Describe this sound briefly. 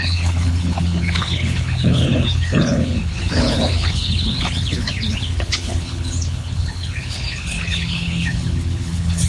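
Birds chirping in scattered short calls over a steady low hum.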